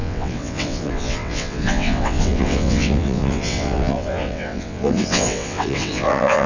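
Table tennis rally: the ball clicks sharply off the paddles and the concrete tabletop at an uneven pace. A dog barks a few short times in the background in the second half.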